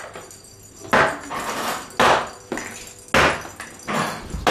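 Four sharp smacks of a floorball stick hitting something hard, about a second apart, each with a brief ring-out in the small tiled room.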